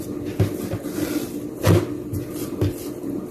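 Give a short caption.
Hands working risen yeast dough on a marble countertop, pressing the air out and stretching it flat. Faint soft pats and rustles.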